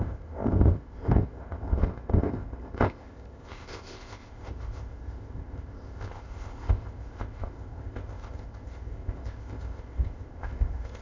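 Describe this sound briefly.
Screwdriver driving a screw into the soft wood of an RV cabinet door to fit a hinge.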